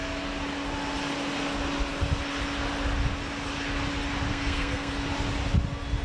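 Boeing 747-8F freighter's four GEnx turbofan jet engines at takeoff power during the takeoff roll and rotation: a steady jet roar with a constant low hum and uneven low rumble. The higher hiss thins out about five seconds in.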